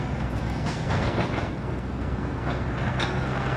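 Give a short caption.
Excavator demolishing a wooden frame house.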